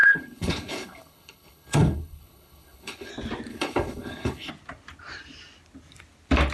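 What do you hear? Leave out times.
Two short whistled notes.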